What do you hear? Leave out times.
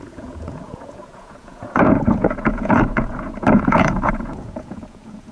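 Underwater audio through an action camera's waterproof housing.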